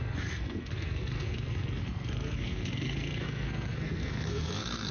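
Several small single-cylinder motorcycle engines running and being revved together, mixed with the talk of a crowd of riders.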